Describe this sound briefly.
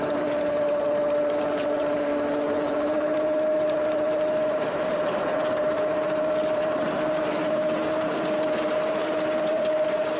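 Homemade ride-on mini train rolling along its track: a steady mechanical whine with an even rattle from the steel wheels and running gear.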